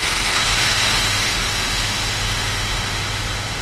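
A slow, controlled exhale through pursed lips: a soft, steady hiss of breath that fades gradually over about four seconds. It shows breath control, with the air let out slowly rather than all at once.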